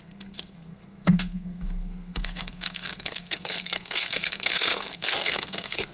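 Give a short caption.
Trading-card pack wrappers crinkling and being torn open.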